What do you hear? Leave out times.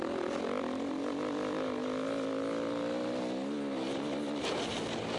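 Enduro motorcycle engine heard close from on board, its pitch climbing as it accelerates and dropping back several times as the rider shifts and brakes, over a steady rush of wind noise.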